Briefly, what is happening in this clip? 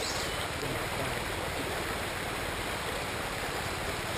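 Creek water running steadily, a soft even rush, with a few brief high chirps now and then.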